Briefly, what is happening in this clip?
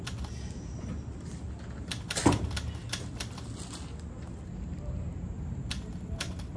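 Small wood campfire crackling: irregular sharp pops and snaps.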